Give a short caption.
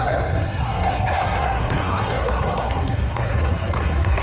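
Indoor volleyball play in a gym: the ball struck and hitting the hardwood floor again and again, with players and spectators shouting. Everything echoes in the hall over a steady low rumble.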